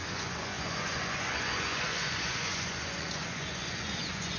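Steady road traffic noise: vehicles passing on a wet street, their tyres hissing on the wet road.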